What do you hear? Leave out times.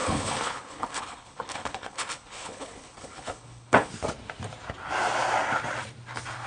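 Pages of a large printed booklet being turned and handled: paper rustling and sliding in repeated short bursts, with occasional sharp flicks.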